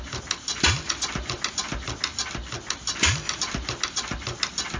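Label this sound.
diesel engine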